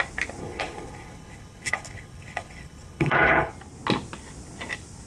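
Hand-handling of an electric golf trolley's metal leg bracket and plastic bush while dismantling it: scattered light clicks and knocks of metal and plastic, with one louder scraping rattle a little past halfway.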